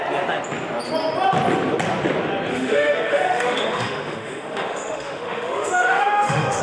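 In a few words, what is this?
futsal game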